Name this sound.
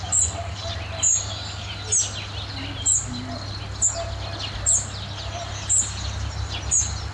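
bird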